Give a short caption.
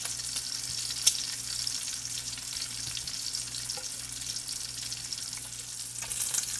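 Bacon sizzling and crackling in hot fat in an electric fry pan, a steady hiss with scattered pops. A few sharp clicks.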